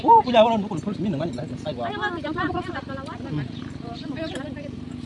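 People talking in a small group, with one loud exclamation about half a second to half a second in.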